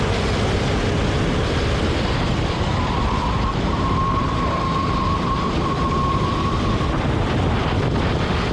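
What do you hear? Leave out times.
Go-kart engine running hard during a race, with its pitch rising and falling as it revs up and down over heavy continuous rushing noise.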